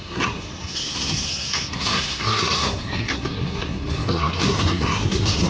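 Rotating amusement-park ride with bug-shaped cars running: a steady mechanical rumble with scattered clatters from the turning cars, growing louder.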